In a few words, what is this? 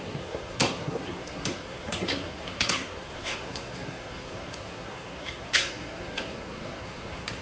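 camera gear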